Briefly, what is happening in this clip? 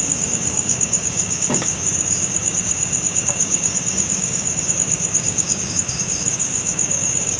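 Crickets trilling steadily at night, faint and unbroken.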